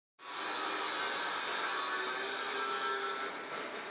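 Elscint Model 100 vibratory bowl feeder running: a steady, dense metallic rattle of small steel pins vibrating along the machined stainless steel bowl's track. It starts abruptly about half a second in.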